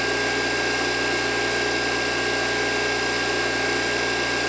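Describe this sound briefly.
Electric water motor pump running steadily, a continuous motor whir with a steady high-pitched whine over it and no change in speed.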